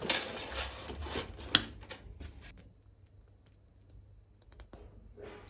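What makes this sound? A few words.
packaging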